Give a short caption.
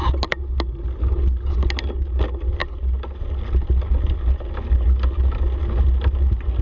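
Bicycle riding fast downhill over gravel and a dirt trail: steady rumbling wind on the camera microphone over tyre noise, with a few sharp clicks and rattles from the bike over bumps.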